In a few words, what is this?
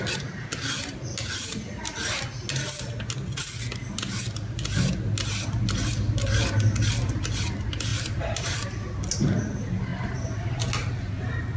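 scraping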